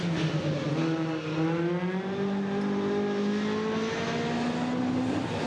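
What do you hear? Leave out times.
Rallycross cars' engines revving hard at racing speed, the pitch climbing and dropping again and again with throttle and gear changes as the cars power through corners.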